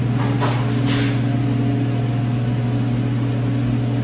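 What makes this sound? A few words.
machine hum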